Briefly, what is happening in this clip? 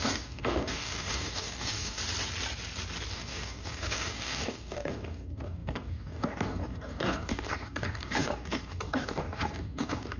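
A few scattered knocks and clicks.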